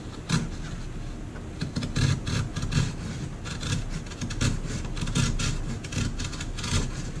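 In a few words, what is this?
knife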